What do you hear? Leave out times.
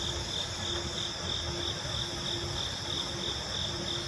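Insect chorus.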